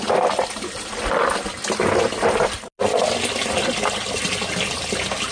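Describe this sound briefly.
Water splashing and trickling.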